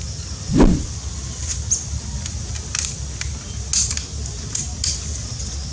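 Manlapat air rifle fitted with a spear and a fishing reel: one loud, sharp pop about half a second in, then a few light clicks spread over the next few seconds.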